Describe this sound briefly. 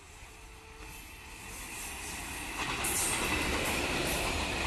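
Electric-hauled Indian passenger express train approaching and running through a station at speed.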